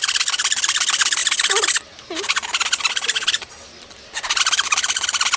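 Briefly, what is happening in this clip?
Small fine-toothed hand saw cutting teak, a rasping sound of quick back-and-forth strokes.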